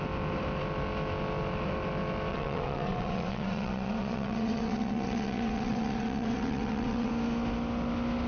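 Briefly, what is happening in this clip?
Honda CB500's parallel-twin engine running hard around a race circuit, with wind rushing over the microphone.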